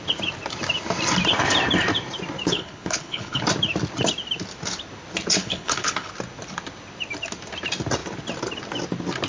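A brood of young naked-neck chicks peeping in many short, high chirps, with scattered light clicks and taps among them.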